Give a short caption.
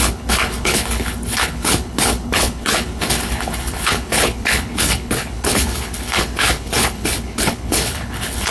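A deck of oracle cards being shuffled by hand.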